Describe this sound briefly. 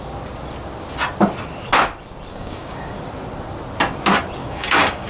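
Galvalume steel roofing sheet being bent over with a hand seamer, through four overlapping layers: a series of about eight short metallic creaks and clanks.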